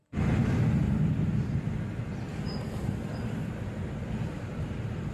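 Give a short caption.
Steady low rumble of a car driving along a road.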